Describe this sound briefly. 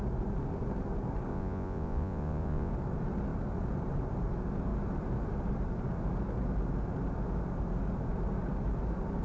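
Steady engine drone and road noise heard from inside the cabin of a vehicle cruising at an even speed, loud and unchanging throughout.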